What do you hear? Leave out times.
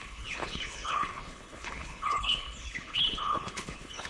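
Several birds calling together in a morning chorus.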